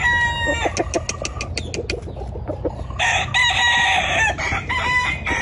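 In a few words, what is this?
rooster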